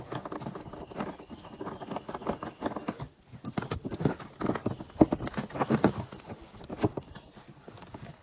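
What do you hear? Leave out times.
Irregular plastic clicks, knocks and rustling from gloved hands working the connectors and plugs of a 2008 Opel Zafira's rear fuse box.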